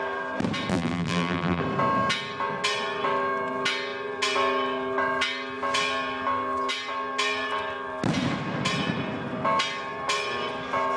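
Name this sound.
church bell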